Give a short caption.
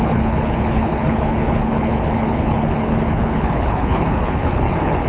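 Steady low rumble and hum of a ship's engine machinery mixed with rushing noise during berthing.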